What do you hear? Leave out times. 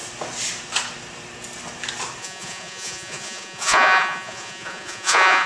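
Chef's knife cutting a red bell pepper into quarters on a cutting board: a few light knife taps.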